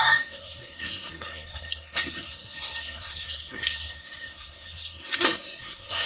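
Birds chirping outdoors: a short high chirp repeats about twice a second, with a few sharper calls or snaps between.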